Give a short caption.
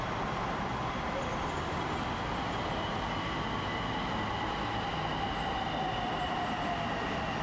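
Bangkok MRT Purple Line electric train, built by J-TREC, pulling into an elevated station: steady running rumble, with its motors whining in several tones that fall slowly in pitch as it brakes, in two long glides.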